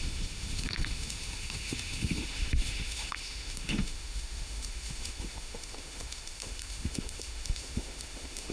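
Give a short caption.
Underwater sound through a camera's waterproof housing: a steady low rumble of moving water with scattered small clicks and knocks.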